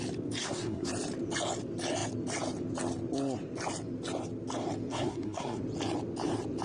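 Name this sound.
milking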